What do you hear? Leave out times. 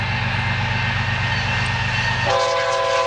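BNSF double-stack intermodal train led by a GE C44-9W diesel approaching and passing, its engine rumble growing steadily louder.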